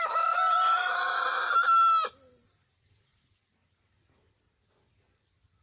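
Rooster crowing once: a short opening note, then a long held note that stops suddenly about two and a half seconds in.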